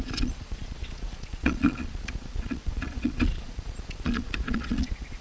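Small birds pecking and shuffling at a seed feeder close to the microphone: an irregular run of light taps and clicks, some in quick pairs and clusters, loudest about one and a half seconds in.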